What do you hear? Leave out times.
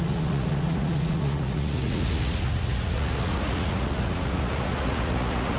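A boat's outboard motor running steadily under wind noise on the microphone and the rush of water.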